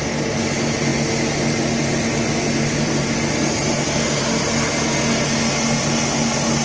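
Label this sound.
machining centre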